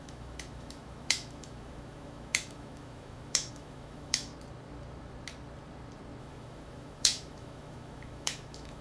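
Small sharp clicks, about seven at irregular spacing, as the parts of a small MP3 player with a metal back cover are handled and worked apart by hand, over a low steady hum.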